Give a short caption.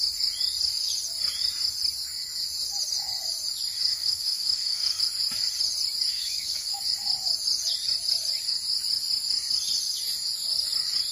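Steady, high, pulsing chorus of jungle insects.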